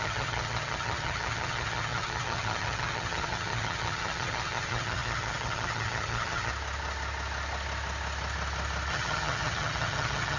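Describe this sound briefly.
Diesel engine of a Tata 1612 4x4 truck running steadily while the truck is stuck in deep mud, its front wheel spinning in the clay.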